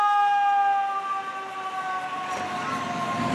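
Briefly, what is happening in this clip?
FDNY Ferrara fire engine's siren sounding as it passes.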